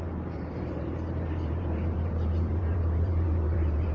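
Steady low machine hum, unchanging throughout, under a faint background of room noise.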